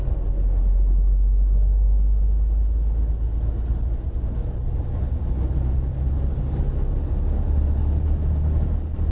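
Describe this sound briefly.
Semi truck's diesel engine running while driving, heard from inside the cab.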